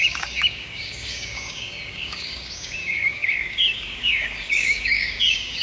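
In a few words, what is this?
bird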